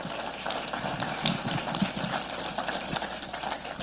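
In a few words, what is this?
applause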